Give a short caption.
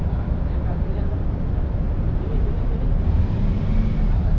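Steady low engine rumble on a ferry's vehicle deck.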